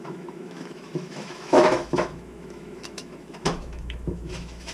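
A kitchen knife cutting at a bluegill's fin on a wooden cutting board: a few scraping and knocking sounds, the loudest about two seconds in and a sharp knock a little later, over a steady low hum.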